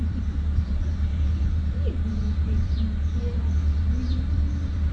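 Steady low outdoor rumble, with a few faint, short bird chirps about three and four seconds in.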